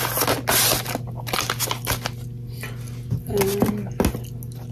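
Paper food wrapper crinkling and tearing as it is handled: a dense rustle in the first second, then scattered sharp crackles and clicks.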